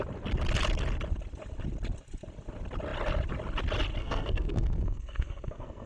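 Hurricane-force wind gusting across the nest camera's microphone: a heavy, low rushing noise that swells and eases in gusts and slackens a little near the end.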